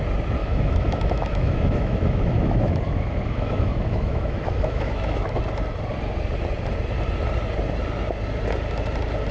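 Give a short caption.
Single-cylinder dual-sport motorcycle engine running at low speed over a rough, rocky dirt track, with a steady low rumble.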